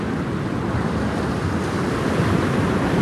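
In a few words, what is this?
wind and waves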